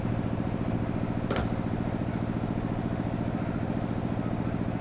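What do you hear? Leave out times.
Steady engine-like hum, an engine running at idle.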